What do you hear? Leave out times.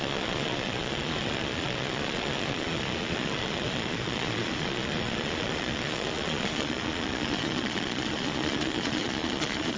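Steady rushing roar of airflow and a small jet turbine, heard from a camera mounted on an RC turbine jet as it comes in to land and rolls out on the runway.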